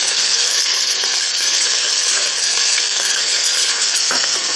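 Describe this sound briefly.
Broccoli and beef stir-frying in a hot frying pan: a steady sizzle while they are stirred with wooden chopsticks.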